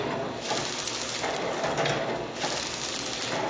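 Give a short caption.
Automatic flow-wrapping packaging machine running.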